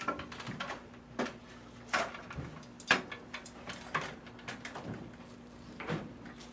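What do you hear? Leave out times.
Irregular clicks, knocks and fabric rustles as a blackout curtain and its ceiling track are handled and adjusted.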